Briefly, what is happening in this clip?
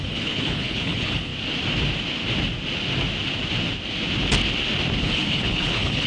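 Hundreds of drums, snare drums and big bass drums, played together without a break. The result is a dense, continuous rolling rumble with a rattling edge.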